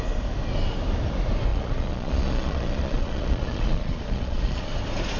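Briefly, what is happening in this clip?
CSX double-stack intermodal freight train rolling past close by: the steel wheels of the container cars on the rails make a steady, loud rumble that goes on without a break.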